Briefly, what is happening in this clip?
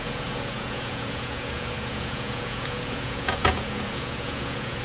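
A steady machine hum, like a fan or air conditioner running.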